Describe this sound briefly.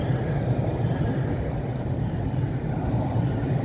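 Slovenian Railways freight train of hopper wagons rolling close past, hauled by an electric locomotive: a steady rumble and rattle of wagon wheels on the rails that swells as the train arrives, with an occasional clank.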